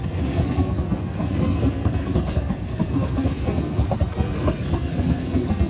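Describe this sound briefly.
Train passing close by at speed: a loud, continuous rumble of steel wheels on the rails with irregular clattering knocks.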